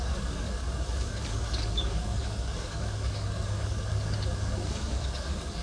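Outdoor garden ambience: a steady low rumble of wind on the microphone, with faint, short, high chirps of distant small birds scattered through.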